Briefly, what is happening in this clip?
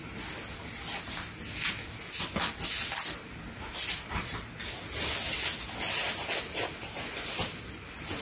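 Soft scraping and rubbing as a bamboo tea scoop (chashaku) takes powdered matcha from an open black lacquered tea caddy.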